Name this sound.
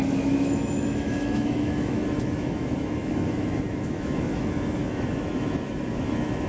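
jet engine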